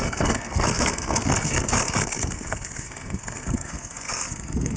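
Mountain bike riding over a rough dirt trail: rapid rattling and knocking as the bike and its camera mount jolt over bumps, with a low rumble of tyres on dirt and wind on the microphone.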